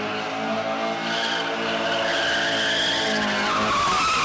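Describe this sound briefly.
Car engine revving hard and held high while the tyres squeal continuously through donuts. The engine pitch drops and climbs back several times. The engine runs with maple syrup in its crankcase in place of oil.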